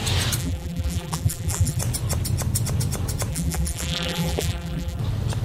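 Pet-grooming blending shears snipping through a small dog's fur, close and faint. There is a quick run of small clicks of the blades, several a second, through the first half, and a few more snips near the end.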